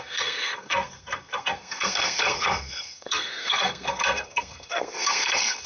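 Ratcheting box-end wrench clicking as it backs off the loose tie rod end nut, in short runs of quick clicks, one run for each swing of the handle.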